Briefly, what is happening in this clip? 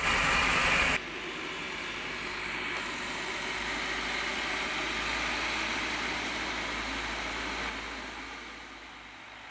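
Terex TLB 740S backhoe loader's diesel engine running under load, loud and close inside the cab.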